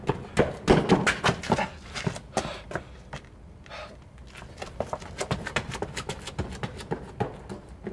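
Running footsteps slapping on a paved street, a quick train of sharp steps, loudest between about a half and two and a half seconds in, then a second run of steps toward the end.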